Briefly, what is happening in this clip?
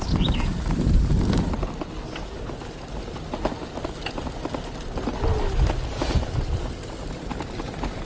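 Brompton folding bike rolling along a gravel trail, with a steady low rumble of tyres and wind and scattered small ticks and crunches.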